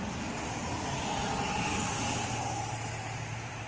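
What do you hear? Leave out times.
A road vehicle passes by.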